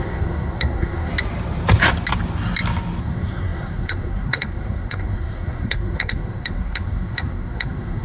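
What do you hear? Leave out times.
GQ GMC-300E Plus Geiger counter clicking at random, irregular intervals. Each short click is one detected count of background radiation.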